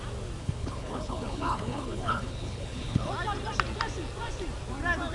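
Players on a football pitch shouting and calling to each other at a distance, in short scattered calls. Two sharp knocks sound close together about three and a half seconds in.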